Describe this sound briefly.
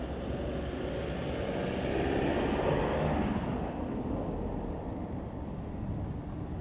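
Diesel shunting locomotive running as it moves freight wagons at low speed, with a steady low engine note.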